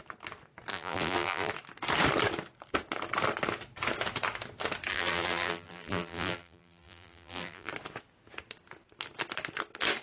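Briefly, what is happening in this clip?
Crinkly foil and plastic craft packets rustling and crinkling as they are handled and squeezed, in uneven spells with a few sharp clicks.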